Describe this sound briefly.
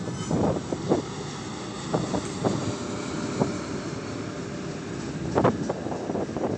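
Ermak freight electric locomotive passing close by: a steady rumble of wheels on rail, broken by irregular sharp clacks.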